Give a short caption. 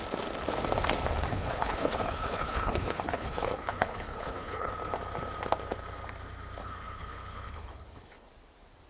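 Car driving slowly over gravel.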